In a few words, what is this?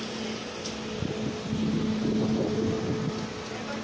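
construction machinery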